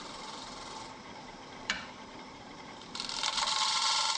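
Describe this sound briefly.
A carbide turning tool cutting inside a spinning wooden box on a wood lathe: a steady scraping hiss as the cracked wood comes off as dust rather than shavings.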